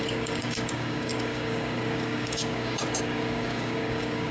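Light metallic clicks and taps as pliers work a fork curled into a snail and the piece is set on a steel anvil block. There are several scattered ticks, with the loudest tap about three seconds in, over a steady low hum.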